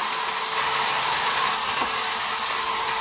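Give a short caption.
Metal parts of a dumbbell being worked during restoration.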